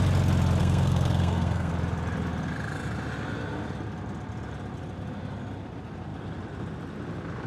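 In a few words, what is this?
car engine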